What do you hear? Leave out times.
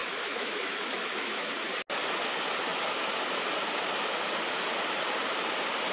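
Water pouring steadily over a small weir waterfall, a dense, even rush. The sound is cut off for an instant a few times.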